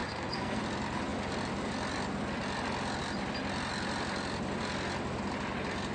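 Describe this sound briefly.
1941 Ford tractor's four-cylinder flathead engine running steadily as the tractor is driven along a dirt trail, heard close up from the driver's seat.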